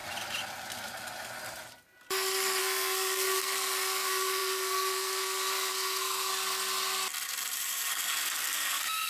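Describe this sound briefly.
Small DC gear motors driving a cardboard model's conveyor belts, running with a steady high whine.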